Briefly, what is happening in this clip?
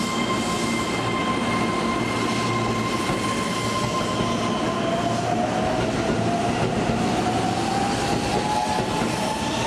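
Keihan 3000 series electric train pulling out of the station.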